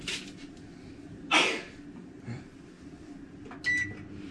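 Microwave oven's control panel giving a short single beep as a button is pressed, about four seconds in, after a few faint clicks. A short breathy noise is heard about one and a half seconds in, over low room hum.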